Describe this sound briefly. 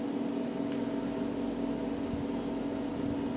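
Panasonic split air conditioner indoor unit running with a steady hum, giving short single high beeps as it takes commands from the remote.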